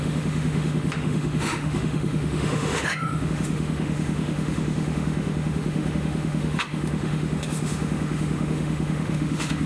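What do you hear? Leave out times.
Cleaver chopping cucumber and long beans on a wooden board.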